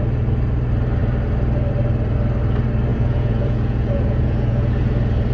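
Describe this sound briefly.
A steady low mechanical hum, with an even drone that does not change.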